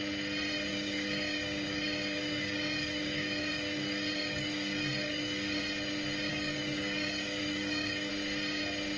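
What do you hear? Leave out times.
Front-loading washer-dryer running in its drying cycle: a steady whir of the motor and drying fan with a high whine that wavers slightly, and no knocks.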